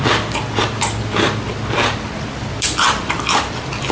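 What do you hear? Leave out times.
Close-miked chewing of a crisp raw vegetable, with many small wet crunches throughout.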